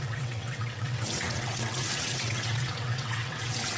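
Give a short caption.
Water running from a faucet into a stainless steel sink, splashing over a young chimpanzee's hands held under the stream.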